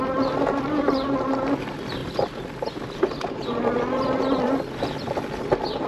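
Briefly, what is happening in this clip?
E-bike riding along a dirt singletrack.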